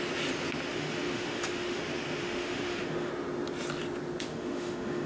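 Steady low room hum with a constant faint tone, broken by a few small, faint clicks.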